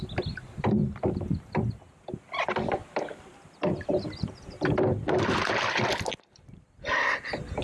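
Irregular knocks, clunks and rattles of a paddle and gear being handled on a fishing kayak, with a louder, denser clatter about five seconds in that cuts off suddenly.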